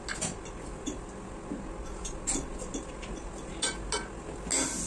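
Spoons and forks clinking against ceramic bowls and plates as people eat, light scattered clinks with a few sharper ones near the end.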